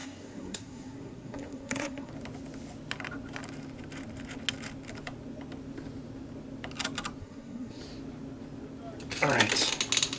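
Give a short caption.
Scattered metallic clicks, taps and scrapes of a screwdriver and a small screw against a scooter's steel body as a ground wire is screwed down, over a steady low hum.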